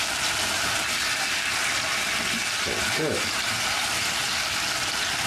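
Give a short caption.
Flour-dredged lamb shanks sizzling steadily as they brown in hot oil in a frying pan while being turned with tongs.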